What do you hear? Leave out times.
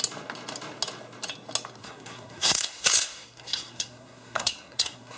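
Steel socket and long extension clicking and clinking against a caster's nut and bolt as it is fitted and turned.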